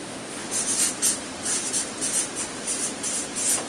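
Marker pen writing a figure on flip-chart paper: about a dozen short, scratchy strokes starting about half a second in.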